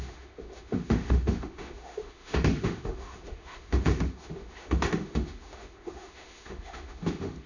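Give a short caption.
Kicks and strikes landing on padded kick shields: irregular dull thuds, several coming in quick pairs.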